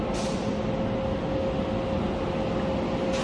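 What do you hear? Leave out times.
Steady mechanical drone, an even rush with a constant hum tone.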